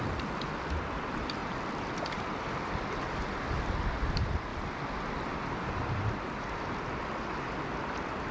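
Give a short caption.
Steady rush of flowing river water.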